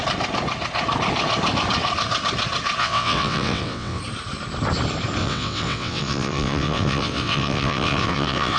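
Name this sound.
train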